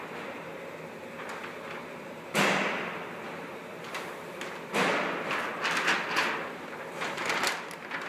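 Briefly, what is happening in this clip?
Stiff, heavy cardstock sheets being handled and flexed, giving a series of sharp swishes.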